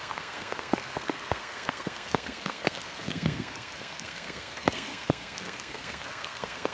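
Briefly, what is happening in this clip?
Dog digging in loose, damp soil: a steady gritty patter from its front paws scratching and dirt spraying, with many irregular sharp clicks and ticks.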